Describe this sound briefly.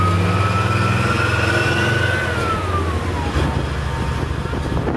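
Type 74 tank's diesel engine running.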